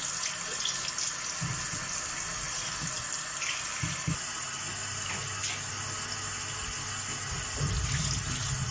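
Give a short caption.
Kitchen faucet running into the sink as plums are rinsed by hand under the stream, with small knocks of fruit and hands in the water.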